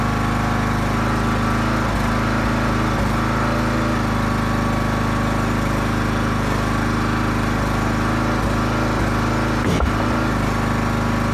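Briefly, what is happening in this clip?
Huskee 35-ton log splitter's engine running steadily at a constant speed.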